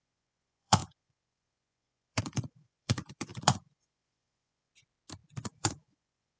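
Typing on a computer keyboard: one sharp keystroke about half a second in, a quick run of keystrokes around the middle, and a few more near the end, with silence between.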